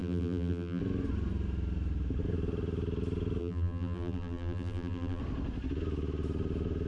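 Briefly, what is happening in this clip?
Kawasaki Ninja 400's parallel-twin engine running under way at a steady cruise.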